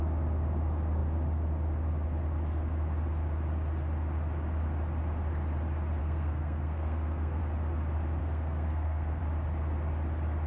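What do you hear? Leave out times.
Steady drone of an airliner cabin in flight: engine and airflow noise with a strong low hum, unchanging throughout.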